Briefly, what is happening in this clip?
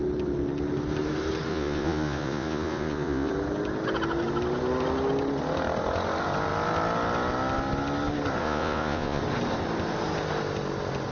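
Yamaha Sniper 150's single-cylinder engine running as the bike rides through traffic.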